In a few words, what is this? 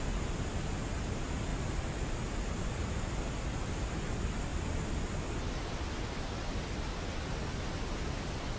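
pink noise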